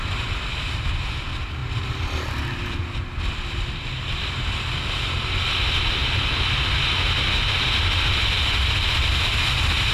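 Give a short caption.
Wind rushing over the microphone of a camera on a moving Yamaha NMAX scooter.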